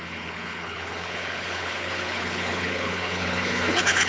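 Diesel engine of a passenger jeepney running as it approaches, growing steadily louder. About four seconds in, a quick run of short, high beeps sounds.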